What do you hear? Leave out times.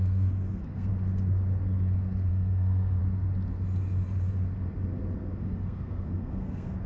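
Steady low hum and rumble from the kayak under way while trolling, swelling and easing.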